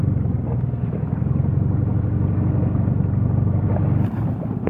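A sailboat's engine running steadily under way, a low, rapidly pulsing sound.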